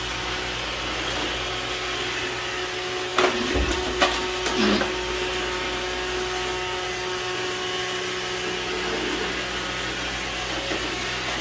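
Robot vacuum cleaner running with a steady whir and hum. A few short knocks come about three and a half to five seconds in.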